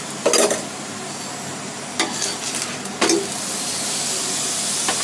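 Steel spoon and fork clinking against an iron tawa and a small steel bowl of ghee while a paratha is spread with ghee and handled, a handful of sharp clinks with the loudest about half a second in. Under the clinks, a faint sizzle of the paratha frying in ghee.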